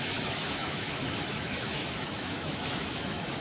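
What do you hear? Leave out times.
Kitchen towel roll conveyors and packaging machinery running: a steady, even mechanical noise with a low hum underneath.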